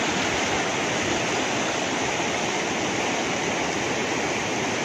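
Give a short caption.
Water gushing out of a tunnel mouth and churning into a reservoir: a steady, loud rush.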